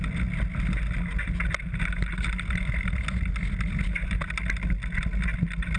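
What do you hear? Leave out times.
Mountain bike descending a rough dirt singletrack at speed, heard from a handlebar camera: a steady low rumble of wind buffeting the microphone, with constant small clicks and rattles from the tyres and bike over the rough ground.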